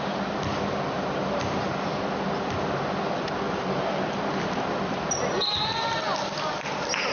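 A basketball bouncing on a hardwood gym floor, a knock about once a second as a player dribbles before a free throw, over the steady hum and murmur of a large gym hall. A few short squeaks near the end, from sneakers on the court as the players move.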